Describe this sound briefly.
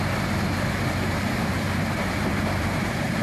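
Rotary drum (trommel) screen of a dredged-sand washing plant turning, with slurry washing through it onto the sluice boards.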